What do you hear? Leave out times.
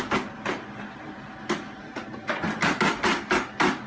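Short bursts of quick clicking and tapping around a multifunction printer as it feeds paper out, with a cat batting at the printer and the emerging sheet.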